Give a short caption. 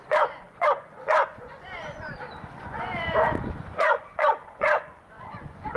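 Dogs barking during play: high-pitched barks and yips in about five quick runs of two to five barks each, with short pauses between the runs.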